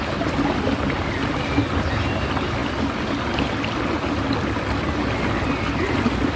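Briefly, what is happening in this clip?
Flowing river water heard through an underwater camera: a steady, even rushing of current over a stony riverbed.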